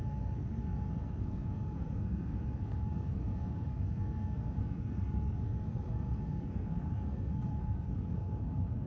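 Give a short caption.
Steady cabin noise inside a Boeing 787-9 airliner descending with flaps extended: a low rumble of its GE GEnx engines and airflow, with a steady whine running through it.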